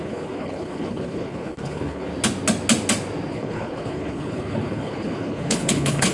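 Two quick runs of sharp plastic clicks, about four near the middle and five near the end, as a small aquarium net knocks against shallow plastic tubs while fry are moved, over steady background noise.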